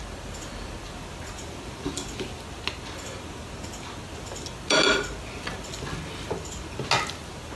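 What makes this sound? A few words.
eating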